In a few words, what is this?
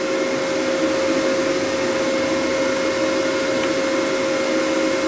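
tissue processor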